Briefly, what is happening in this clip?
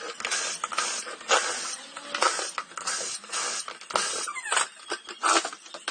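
Cordless drill-driver running in short, irregular bursts as it backs the screws out of a washing machine's plastic outer tub.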